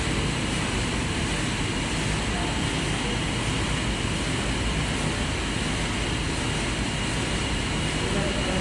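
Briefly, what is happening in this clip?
Steady background drone of a large indoor shopping hall, typical of its ventilation and air conditioning, with a faint high steady whine and faint distant voices.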